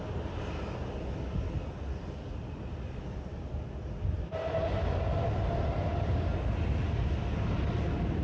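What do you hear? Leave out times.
Jet airliner engines on the runway.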